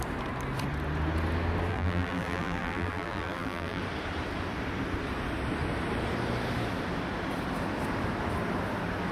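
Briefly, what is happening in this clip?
Steady traffic-like din with a low rumble of motor engines whose pitch rises and falls a few times.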